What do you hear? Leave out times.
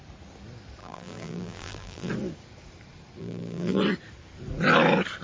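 Central Asian Shepherd (Alabai) puppies growling in play.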